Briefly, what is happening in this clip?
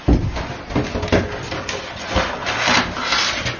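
Handling noise as a bunch of foil and latex balloons is squeezed through a doorway.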